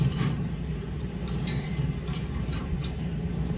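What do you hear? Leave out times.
A cockatiel stamping and tapping on its perch in its cage: quick runs of light taps.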